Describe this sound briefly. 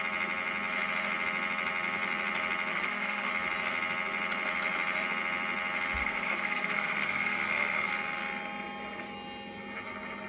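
3DR Solo camera gimbal giving off a steady high-pitched electric buzz: the noise and vibration the gimbal makes when held at 0 degrees of tilt.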